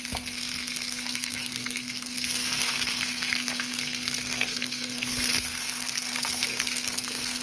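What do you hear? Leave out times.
Tomato wedges frying in hot oil in a pan.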